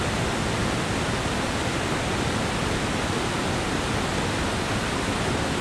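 River rapids and small falls pouring over rock ledges: a steady rush of whitewater.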